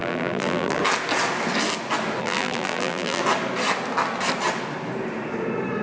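Hammer knocking at the joint of a timber pole frame: a quick, irregular run of sharp knocks, several a second.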